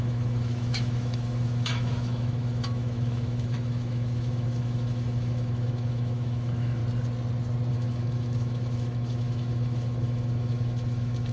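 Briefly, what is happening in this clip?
Egg-and-vegetable patties and toast sizzling on a flat steel griddle over a steady low hum. Now and then a metal spatula clicks and scrapes on the griddle plate.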